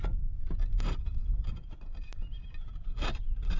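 Hands pressing and working a flexible self-adhesive lead-free flashing sheet down over clay roof tiles around a solar panel roof hook, giving a few short rustling, scraping strokes. The strongest comes about three seconds in, over a steady low rumble.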